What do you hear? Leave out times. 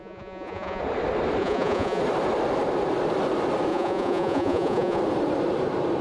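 Electric train running over the viaduct, its wheels clattering on the rail joints.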